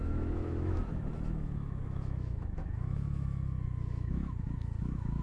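Mutt Hilts 125 motorcycle's single-cylinder engine running while ridden on the road. Its pitch rises and falls with the throttle, and the note dips briefly a little past halfway.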